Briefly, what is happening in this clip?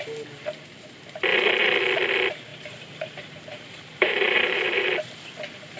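A phone ringing in a repeating pattern.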